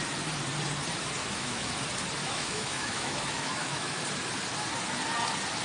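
Steady hiss of rain falling on standing floodwater and wet ground.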